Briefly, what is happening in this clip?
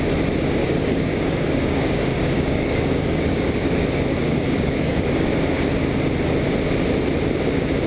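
Helicopter in flight, its engine and rotor making a steady low drone that does not change.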